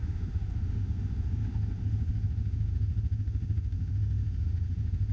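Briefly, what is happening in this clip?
ATV engine running steadily while riding over a rocky dirt track.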